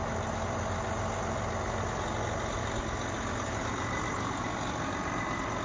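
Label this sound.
truck engine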